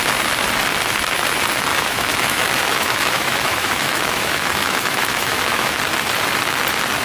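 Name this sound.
rain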